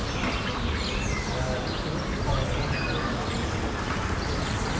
Karl-Heine-Kanal, Leipzig, Germany - canal ambience
ambience at Karl-Heine-Kanal, Lindenau, Leipzig
(Sony PCM D50, DPA4060)